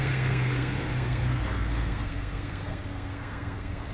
No., Lane, Zhōngzhèng Road, Xindian District - Soundwalk
The market is being closed down, Zoom H4n+ Soundman OKM II